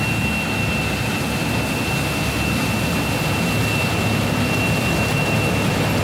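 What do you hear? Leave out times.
Deutz-Fahr harvest machinery running.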